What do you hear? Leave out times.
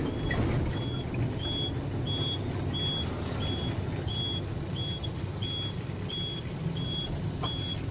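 Lorry engine running at low speed.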